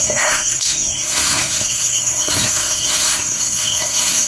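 Hand mixing flour into wet palm-fruit pulp in an aluminium bowl: a few soft squelches and light clicks, over a faint steady high chirring of crickets.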